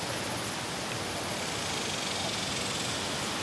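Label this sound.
ambient noise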